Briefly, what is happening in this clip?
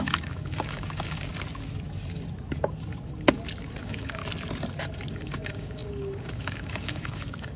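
Hands crumbling a block of dry red mud into a basin of water: repeated sharp cracks and snaps of the clay breaking, with crumbs and chunks splashing into the water. A steady low rumble runs underneath.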